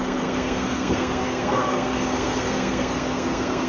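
Steady machine hum with one constant low tone under an even rushing noise, with no strikes or cutting.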